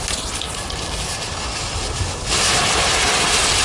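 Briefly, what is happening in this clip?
Keller 'UFO' ground spinner fireworks burning: a steady hiss of spraying sparks with scattered sharp pops.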